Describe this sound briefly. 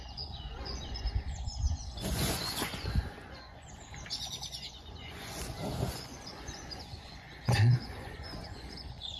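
Small birds chirping and singing.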